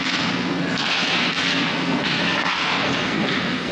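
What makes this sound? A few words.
hockey skates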